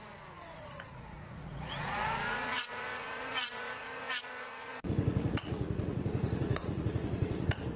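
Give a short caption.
Hatchet chopping into a block of wood on a stump, one sharp strike after another.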